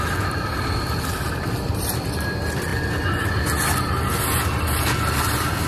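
Steady low background noise with no distinct events.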